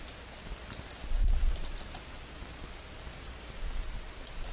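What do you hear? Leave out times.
Computer keyboard typing: scattered, light key clicks.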